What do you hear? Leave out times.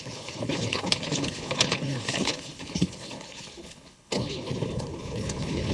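Car cabin noise.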